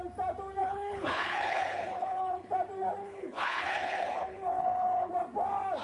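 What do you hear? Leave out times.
Football supporters' crowd chanting in call-and-response.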